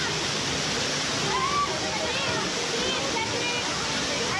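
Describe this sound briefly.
A waterfall's steady rush of water pouring over rock into a pool, with people's voices calling out now and then over it.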